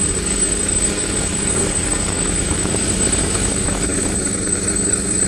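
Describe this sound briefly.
Multirotor drone's electric motors and propellers running, heard from a camera mounted on the drone as it climbs.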